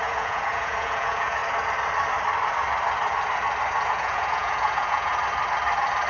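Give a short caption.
HO scale model switcher locomotive running along the layout track: a steady, even running noise.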